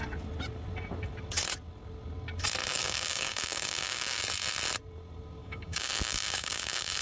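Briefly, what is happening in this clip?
Hissing spray of pressurised gas.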